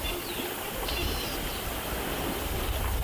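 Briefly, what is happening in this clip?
Birds chirping and calling in quick, short notes and trills over a low rumble.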